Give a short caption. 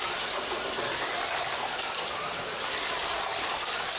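Two Carrera 1/24-scale slot cars lapping the track, their small electric motors whining and rising and falling in pitch again and again as the cars speed up and slow for the turns.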